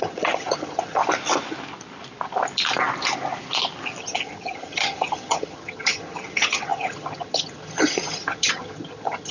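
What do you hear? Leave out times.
Close-up biting and chewing of a bacon-and-lettuce sandwich on white bread: an irregular run of wet smacks and crunches.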